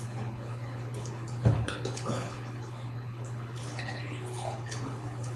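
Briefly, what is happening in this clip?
Soda poured from a glass bottle into a cup.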